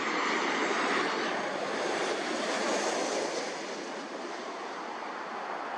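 Jet engines of a Boeing 737 airliner passing low overhead on short final to land: a steady rush of engine noise with a faint high whine that falls in pitch, easing off a little about three and a half seconds in as the plane moves away over the runway.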